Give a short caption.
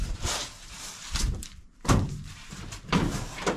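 Laminated expanded-foam insulation boards (R-Tech Insulfoam), grooved so they bend, being handled and pressed into a school bus's curved metal ceiling: irregular rubbing and scraping of the foam, with scattered knocks against the metal.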